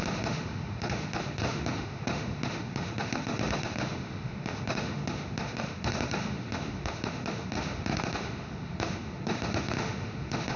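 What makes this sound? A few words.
fireworks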